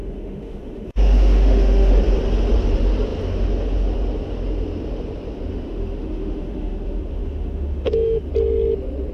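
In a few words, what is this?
phone ringtone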